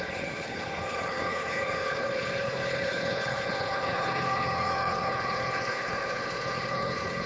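Caterpillar single-drum road roller's diesel engine running steadily as the roller is driven, with a steady high whine over it.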